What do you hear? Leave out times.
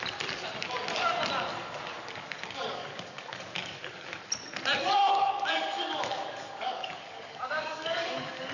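Futsal match sounds in a large sports hall: players calling out to each other, with the ball being kicked and bouncing on the wooden floor, repeatedly throughout.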